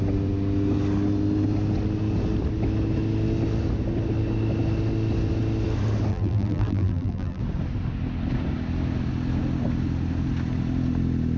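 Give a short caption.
Kawasaki Z800's inline-four engine through a Two Brothers aftermarket exhaust, running hard under way.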